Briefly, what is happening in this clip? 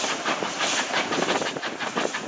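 Steam train running along the line.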